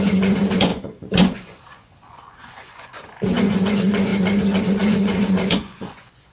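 Industrial sewing machine stitching a faux-leather seat cover in short runs: it runs for about a second, stops, and a sharp knock follows. After a pause of about two seconds it runs again for about two and a half seconds and stops.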